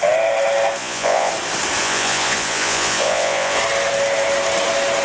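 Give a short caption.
O-gauge model steam locomotive's sound system blowing a chime steam whistle, over the steady hiss of the running train.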